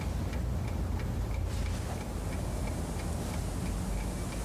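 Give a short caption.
A clock ticking faintly, with quick, even ticks, over a low room hum.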